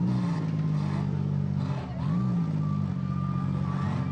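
Several stock compact demolition derby cars' engines running and revving, rising and falling in pitch, with a few short knocks of cars colliding. A high steady whine sounds from about two seconds in until near the end.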